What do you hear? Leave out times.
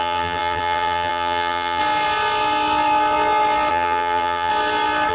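Air horn of an ALCo WDM 3A diesel locomotive sounding one long blast of several tones at once.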